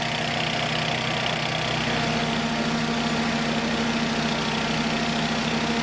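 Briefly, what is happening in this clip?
A large engine idling steadily.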